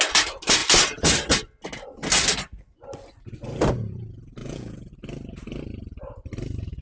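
Metal loading ramp clattering and banging as it is slid into a pickup truck's bed, with a heavy knock about three and a half seconds in. After that, a Win 100 motorcycle's engine idles steadily, each beat distinct.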